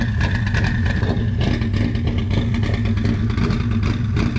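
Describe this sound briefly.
Twin-turbo Mustang SVT Cobra's 4.6-litre DOHC V8 idling steadily, with a thin steady whine above the engine note.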